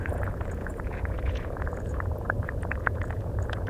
Soundscapes > Nature
Underwater - seashore
Underwater during low tide, in France
field-recording, ocean, shore, underwater, seaside, sea